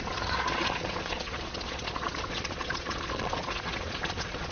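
A pot of beans boiling on the stove: steady bubbling with many small, quick pops.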